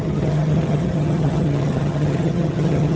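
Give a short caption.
Steady drone of a light aircraft's piston engine and propeller, heard from inside the cabin.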